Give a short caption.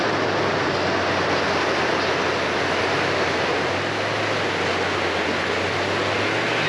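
Surf breaking on a rocky shore and beach.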